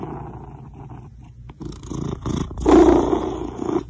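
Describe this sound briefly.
Domestic cat vocalizing in a run of low, rough calls with short pauses between them.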